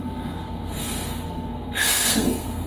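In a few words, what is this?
breathing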